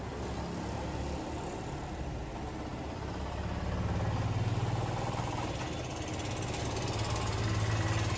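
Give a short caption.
Road traffic running steadily past.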